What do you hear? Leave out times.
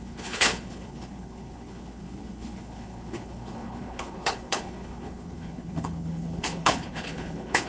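A utensil stirring tomato sauce in a stainless-steel saucepan, knocking and clinking against the pot's metal sides and rim in a run of sharp taps, over a low steady hum.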